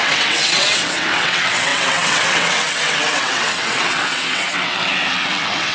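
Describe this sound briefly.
Motocross bike engine running hard on the track, its pitch rising and falling as the throttle is opened and shut, over heavy wind rush.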